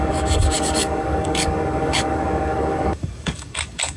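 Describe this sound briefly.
A nail file scraping faintly across fingernails in a few light strokes over a low steady hum.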